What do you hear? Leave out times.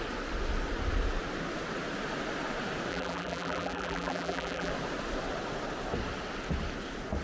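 River water rushing steadily over stones, with regular soft low thumps of footsteps on a wooden footbridge.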